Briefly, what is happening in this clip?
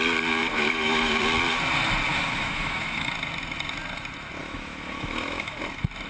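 Motocross bike engine heard from the rider's helmet, revving up hard and backing off through the corners.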